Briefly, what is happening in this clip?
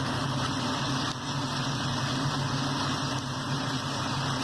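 Pot of rice boiling on the stove.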